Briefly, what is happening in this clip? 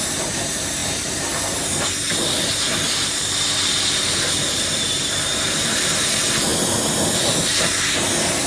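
Oxy-fuel torch flame hissing steadily as it heats a small crucible.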